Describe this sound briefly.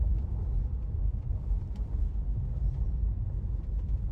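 Steady low rumble of a car driving, heard from inside the cabin.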